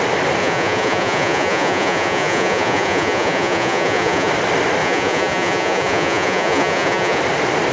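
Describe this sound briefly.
River rapids rushing over rocks in a steady wash of whitewater.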